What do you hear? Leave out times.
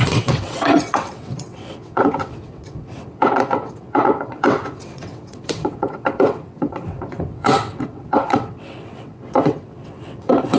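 Pliers gripping and pulling old carpet-pad staples and nails out of a wooden stair tread.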